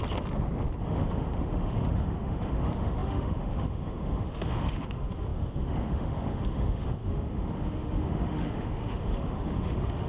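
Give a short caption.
Mountain bike descending rough singletrack at speed: wind buffeting the camera microphone over the rush of tyres on grass and dirt, with the bike rattling and knocking over bumps throughout.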